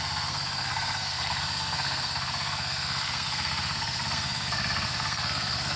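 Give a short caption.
Sappers SPT-9 9 HP diesel power tiller engine running steadily with a knocking diesel beat.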